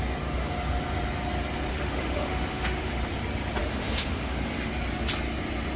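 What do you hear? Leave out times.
Steady low drone of an idling engine.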